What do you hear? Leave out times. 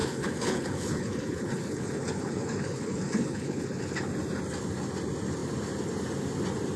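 Preet combine harvester running steadily as a stationary thresher, its diesel engine and threshing drum turning while hand-cut paddy bundles are fed in.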